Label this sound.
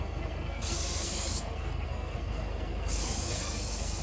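spray gun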